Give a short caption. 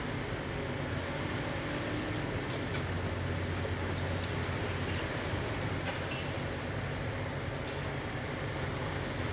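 Hitachi ZX870LCR demolition excavator working: its six-cylinder Isuzu diesel runs steadily under load while the crusher on the long-reach boom breaks up reinforced concrete. Sharp cracks and clatter of breaking concrete and falling debris are heard throughout.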